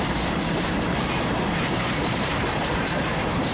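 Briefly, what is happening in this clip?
Empty hopper cars of a CSX rock train rolling past with a steady, loud rolling noise.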